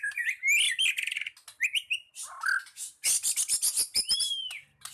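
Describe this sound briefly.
Bornean white-rumped shama singing loudly.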